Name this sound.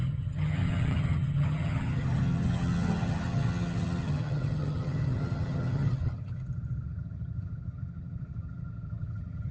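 UTV engine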